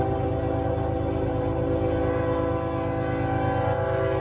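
Freight diesel locomotive's multi-note air horn blowing one long, loud blast as the locomotive passes close by at a grade crossing, over the low rumble of the train. The horn chord drops slightly in pitch about three and a half seconds in as the locomotive goes by.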